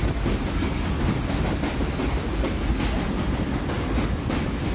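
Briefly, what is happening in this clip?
New York City 6 subway train running over an elevated steel structure overhead: a loud, steady rumble of wheels on rails.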